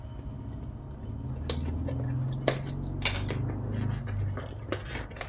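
Small cardboard box being opened by hand: scrapes and sharp clicks of its tape and flaps at irregular moments, over a steady low hum.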